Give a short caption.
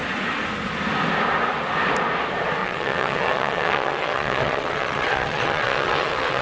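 Airbus A319 jet airliner passing low on its landing flare.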